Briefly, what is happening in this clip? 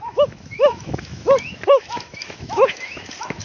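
Men's rhythmic shouted war cries, short rising-and-falling 'hu' calls.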